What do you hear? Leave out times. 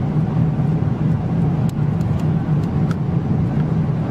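Steady cabin drone of a Boeing 777-300ER in cruise, its GE90-115B engines and the airflow making a deep, even hum with a faint steady tone above it. A few faint clicks come and go.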